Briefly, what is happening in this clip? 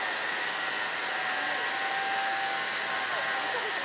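Steady hiss of steam from the JNR Class C11 tank locomotive C11 227 while it stands on a turntable being slowly turned, with faint steady tones under the hiss.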